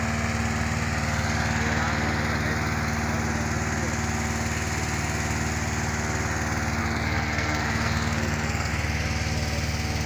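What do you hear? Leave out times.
Small petrol engine of a hot air balloon inflator fan running steadily at constant speed, blowing cold air into the balloon envelope during cold inflation.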